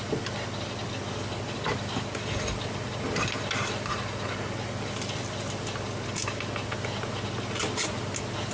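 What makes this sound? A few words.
battery holder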